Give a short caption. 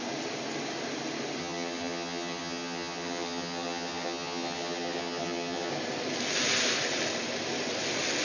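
CamVac twin-motor dust extractor running with both motors on, drawing air through its hoses and a Thien-baffle cyclone separator: a steady motor whine with rushing air.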